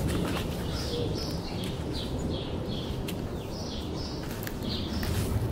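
Small birds chirping: runs of short, high notes repeated several times a second, over outdoor background noise with a few footsteps.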